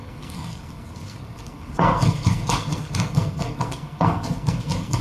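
Chef's knife chopping raw salmon on a wooden cutting board: quiet at first, then from about two seconds in a run of sharp knocks of the blade on the board, about three a second and uneven, the first the loudest.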